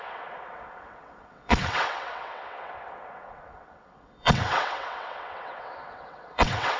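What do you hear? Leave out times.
Twelve .22 Long Rifle shots.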